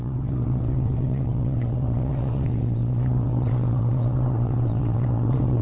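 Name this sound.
motor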